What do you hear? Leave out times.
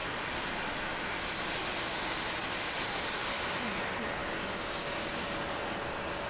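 Jet noise from an Airbus A321neo's Pratt & Whitney geared turbofans as the airliner flares and lands.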